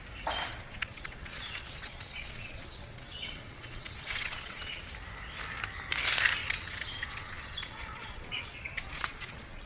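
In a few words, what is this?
insects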